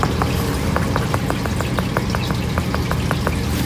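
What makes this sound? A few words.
tapping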